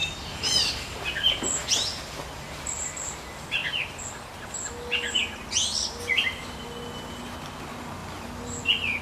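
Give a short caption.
Wild birds chirping and calling.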